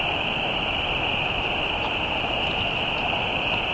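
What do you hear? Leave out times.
A steady high-pitched hiss-like chorus that holds unchanged throughout, over a background hiss.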